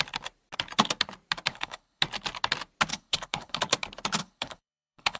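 Keyboard typing: quick irregular runs of key clicks with short pauses between them, the longest pause near the end.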